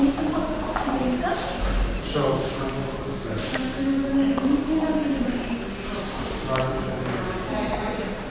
otterlo, houtkampweg, kröller-müller museum
in the museum, peopple moving, dutchg voices, a machine sculpture
international soundmap : social ambiences/ listen to the people in & outdoor topographic field recordings